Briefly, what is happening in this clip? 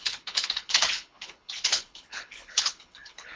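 Typing on a computer keyboard: irregular clusters of quick keystrokes.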